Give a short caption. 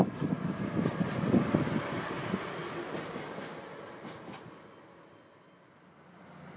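A DE10 diesel-hydraulic locomotive passes close by.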